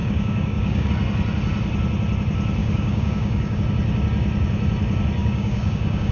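Diesel locomotive engines running in a steady low rumble, with a faint steady whine above it.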